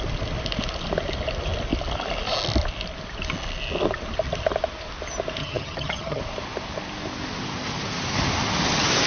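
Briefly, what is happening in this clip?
Underwater sound of bottlenose dolphins: scattered sharp clicks and a few faint high whistles over a steady low hum.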